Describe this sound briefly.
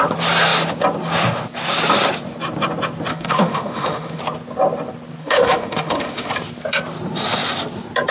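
Phillips screwdriver working small metal screws loose: faint, irregular scraping and clicking of the bit in the screw heads, on and off.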